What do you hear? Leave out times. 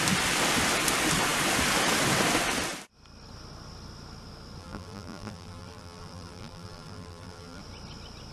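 Torrential wind-driven rain of a severe thunderstorm, a dense steady hiss.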